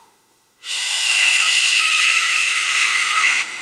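A man's long, slow breath out through pursed lips, a steady hiss that starts about a second in, lasts nearly three seconds and stops abruptly. It is a deep breath in a guided breathing exercise.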